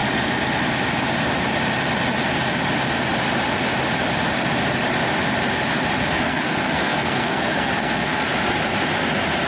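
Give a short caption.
Yanmar 4T100 combine harvester running steadily at close range while it cuts and threshes rice, its diesel engine and harvesting machinery making a continuous, even drone.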